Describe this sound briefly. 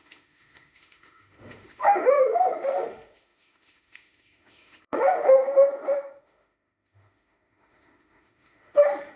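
A dog barking in about seven bouts of one or more barks each, with quiet gaps between them.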